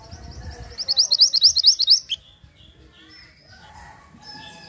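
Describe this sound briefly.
A mantenan (minivet) songbird calling.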